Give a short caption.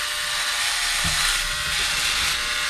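Electric body shaver running steadily as it cuts through beard stubble, a constant motor hum under a buzzing hiss.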